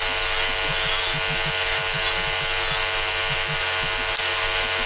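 Steady electrical hum and buzz made of many even tones, with a single sharp click about four seconds in.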